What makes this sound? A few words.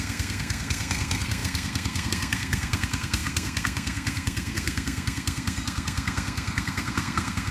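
engine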